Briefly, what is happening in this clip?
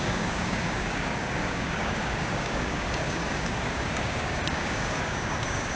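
Steady city road traffic: a continuous low rumble of passing motor vehicles, with no single event standing out.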